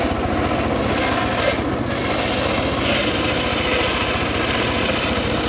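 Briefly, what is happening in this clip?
Homemade circular sawmill running steadily as a log is fed through the blade.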